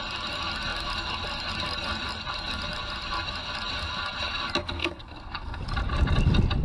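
Spinning fishing reel being cranked steadily as the line is retrieved, a continuous gear whine. The cranking stops about four seconds in with a few clicks, and wind rumbles on the microphone near the end.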